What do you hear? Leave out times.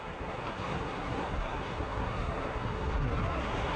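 Small waves breaking and washing up a sandy, rocky shore, with gusts of wind buffeting the microphone.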